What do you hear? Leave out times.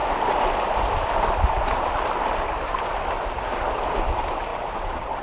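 Small waves washing and gurgling against shoreline rocks, a steady rush of water, with wind buffeting the microphone in low gusts.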